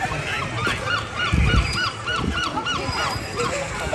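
An animal calling in a quick series of about nine short calls, each rising and falling in pitch, about four a second, over outdoor background noise. A low thump comes about one and a half seconds in.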